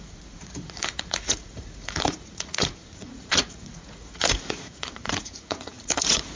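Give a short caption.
Hands squeezing and pressing slime and soft clay, making sticky pops, crackles and squelches in irregular clusters, with a quieter stretch early on before the pops pick up again.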